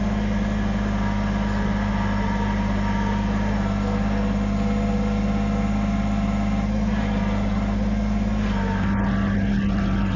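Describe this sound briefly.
Kubota BX23S compact tractor's three-cylinder diesel engine running steadily under way, heard close from the driver's seat, its note shifting slightly a few times.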